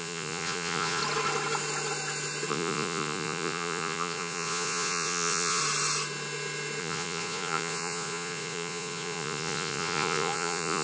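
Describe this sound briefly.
Scuba diver breathing through a regulator, recorded underwater.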